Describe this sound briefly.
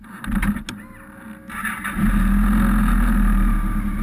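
A few knocks and clicks.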